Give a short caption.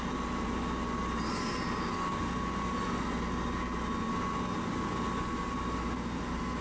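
Boat's onboard machinery running with a steady, continuous drone and a constant higher hum.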